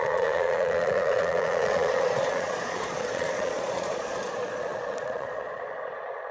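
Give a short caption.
Model train running on its track.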